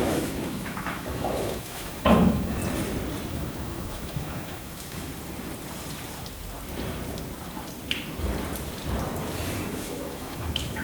Schlafende Kühe im Stall; Night on a farm.
Windhaag bei Freistadt, Austria, 18 July 2004, ~00:00